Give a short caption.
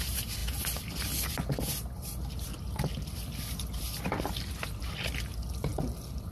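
Hands working wet rocks loose from mud: scattered knocks and scrapes of stone on stone, with dripping and squishing of wet mud.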